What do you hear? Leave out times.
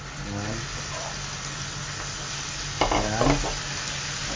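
Raw chicken pieces dropped into hot oil and browned onions in a wok over a gas burner, sizzling as they fry.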